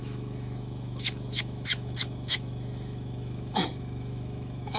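Mini Aussiedoodle puppies making a quick run of five short snuffles, then two brief yips that drop sharply in pitch, over a steady low hum.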